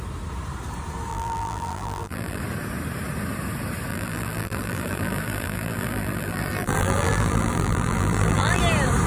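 Wind buffeting and road noise of a moving car with the window open, a dense low rush that gets louder about six and a half seconds in.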